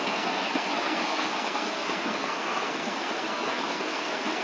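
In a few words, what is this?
stream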